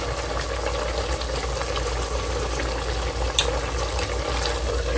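Chicken pieces simmering in a seasoned sauce in a pan, a steady bubbling with fine crackle and a couple of faint clicks.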